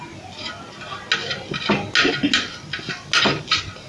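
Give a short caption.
A metal knife and spatula clinking and scraping on a tawa as cooked chicken is chopped fine.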